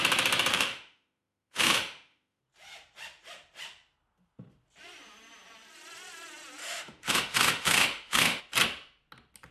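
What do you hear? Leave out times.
Woodworking tools working on a 2x4 frame corner in turn.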